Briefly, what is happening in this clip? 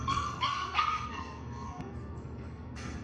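A small dog yipping: a quick run of five or six short high-pitched yips.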